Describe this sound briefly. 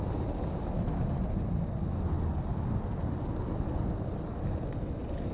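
Wind rushing over the action camera's microphone while cycling along an asphalt road, a steady low buffeting with no break.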